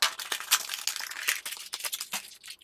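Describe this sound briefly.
An Intel Core i5-10400 processor's cardboard retail box being opened and unpacked: a dense run of crackling, scraping and tapping from the cardboard and plastic packaging being handled.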